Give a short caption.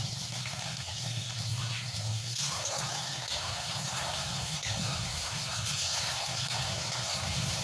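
Batter-coated paneer cubes deep-frying in hot oil in a kadai.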